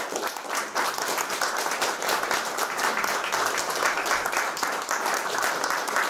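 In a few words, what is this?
audience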